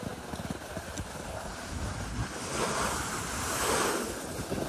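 Skis sliding over packed snow, with wind buffeting the microphone. A scraping hiss from the skis builds from a little past halfway and swells near the end.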